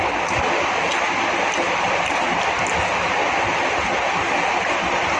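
Steady, even hiss of background noise, with a few faint soft clicks in the first half.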